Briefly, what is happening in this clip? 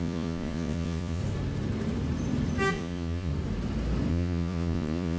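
City bus running in traffic, heard from inside the cabin: a low engine or motor hum whose pitch steps up and down as the bus speeds up and slows, over road noise.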